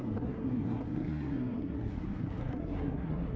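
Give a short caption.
Factory Honda CRF450 motocross bike's single-cylinder four-stroke engine revving hard and rising and falling in pitch as the rider works the throttle, heard from on the bike.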